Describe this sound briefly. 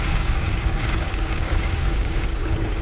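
Mountain bike tyres rolling over a dirt fire road at riding speed, with wind on the action camera's microphone making a steady low rumble.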